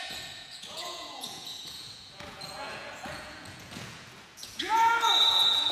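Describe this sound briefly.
Basketball game in an echoing gymnasium: the ball bouncing on the hardwood floor amid players' indistinct shouting.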